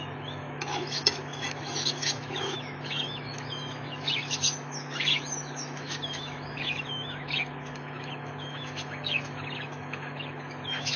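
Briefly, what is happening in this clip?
Birds chirping and tweeting in quick, irregular calls, over a steady low hum.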